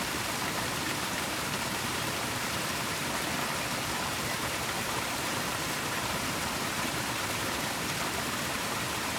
Užpaliai, Lithuania, old watermill
the waterflow under the old watermill